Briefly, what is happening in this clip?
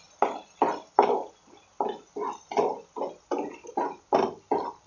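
A wooden spatula stirring thick gravy in a pan.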